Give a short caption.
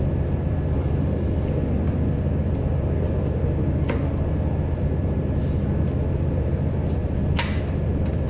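Scattered clicks and knocks of a knife and a red onion being handled on a cutting board, with skins dropped into a ceramic bowl.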